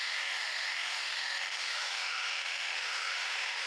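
Electric horse clippers running with a steady buzz while clipping the coat on a horse's foreleg.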